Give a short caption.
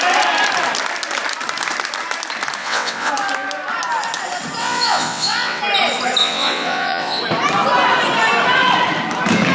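Basketball game in an echoing gym: many voices calling out over one another, with a basketball bouncing on the hardwood floor.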